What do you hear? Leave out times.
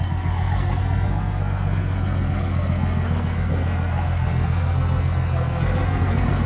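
First-generation Dodge Ram 250's Cummins 5.9-litre inline-six turbodiesel running at low speed with a steady, loud low engine note while the plow truck manoeuvres.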